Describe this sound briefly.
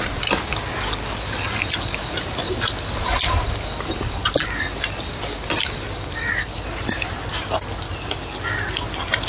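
Chewing and small mouth clicks of someone eating rice and chicken curry by hand, in short sharp clicks throughout.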